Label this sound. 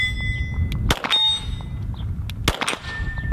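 gunshot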